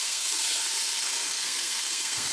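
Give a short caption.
Chopped onion and grated tomato sizzling in hot oil with lamb in a stainless steel pressure-cooker pot: a loud hiss as the wet vegetables hit the oil, settling into a steady frying sizzle.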